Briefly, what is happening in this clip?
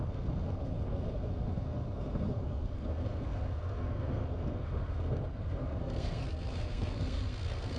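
Wind rumbling on the microphone of a moving rider, with tyre rolling noise.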